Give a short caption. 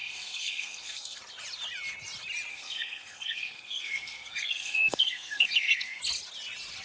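A chorus of small birds chirping and twittering, many short quick calls overlapping without pause, louder in patches.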